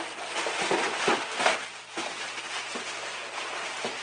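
Rustling and handling noise with several short knocks and clicks.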